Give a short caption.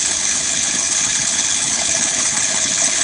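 AD-4 crawler rock drill rig running at work: a loud, steady mechanical din with a high steady whistle.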